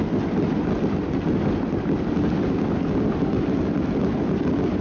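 Aerial fireworks shells bursting one after another overhead, a continuous dense mix of booms and crackle with no pause between them.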